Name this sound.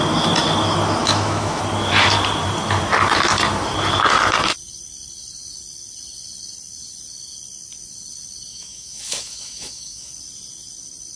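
snack packet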